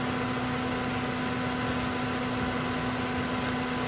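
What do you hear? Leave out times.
Steady mechanical hum of a parked Toyota Yaris running at idle, one constant tone over a low even noise.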